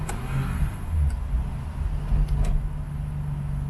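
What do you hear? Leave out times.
BMW S38B36 3.6-litre inline-six running in a car under way, heard from inside the cabin.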